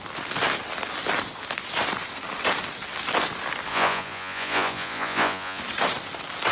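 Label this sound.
footsteps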